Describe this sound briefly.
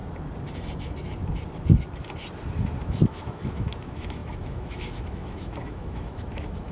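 Hands handling a red steering damper on an electric scooter's front stem: light rubbing and scattered small clicks.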